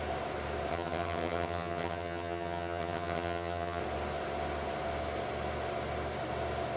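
Desktop PC running as it boots, its cooling fans and power supply whirring steadily with a faint steady tone and a low hum that pulses evenly.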